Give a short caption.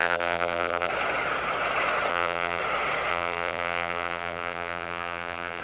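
Distant diesel-hauled ballast train passing.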